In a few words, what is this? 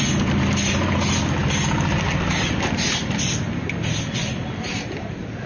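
rubbing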